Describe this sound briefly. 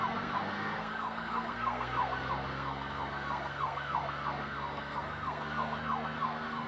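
Fast warbling siren wailing steadily.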